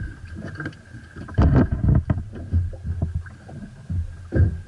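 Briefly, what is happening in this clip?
Small wooden boat under way.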